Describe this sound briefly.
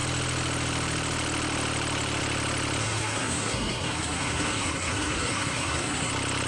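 A 1985 Cub Cadet 1512's Kubota three-cylinder diesel running steadily.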